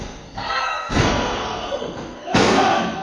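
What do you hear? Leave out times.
Bodies slamming onto a wrestling ring's canvas.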